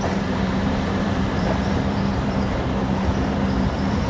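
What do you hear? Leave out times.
Truck driving on a dirt road while towing a boat: a steady drone of engine and tyre noise with a constant low hum.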